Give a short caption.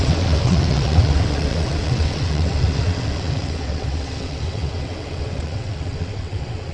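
Autorack freight cars rolling past with a steady low rumble of steel wheels on rail.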